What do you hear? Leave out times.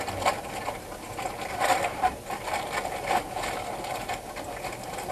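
Aluminium foil and foil tins crinkling and rustling as they are handled and pressed shut by hand, in irregular small crackles.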